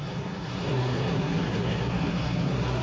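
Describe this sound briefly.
Subaru Legacy RS Group A rally car's turbocharged flat-four boxer engine running with the bonnet open.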